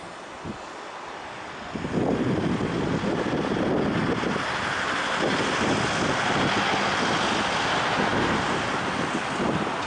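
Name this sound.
wind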